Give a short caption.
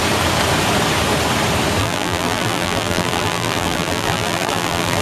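Steady rain falling on plant leaves, with a couple of single drops standing out more sharply.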